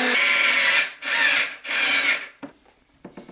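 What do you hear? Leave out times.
Bosch IXO cordless screwdriver driving screws into plywood.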